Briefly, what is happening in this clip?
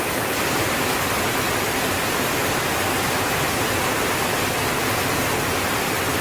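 Rain falling steadily on a tin roof: an even, unbroken hiss with no single drops standing out.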